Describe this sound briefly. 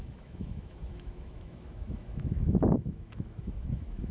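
Wind buffeting the camera microphone in irregular gusts.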